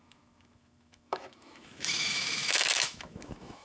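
Cordless power screwdriver driving a small hex cap screw into the aluminium knuckle of an RC motorcycle's rear suspension. It runs for about a second, starting about two seconds in, and gets louder in a short, rapid rattle just before it stops. A single click comes just over a second in.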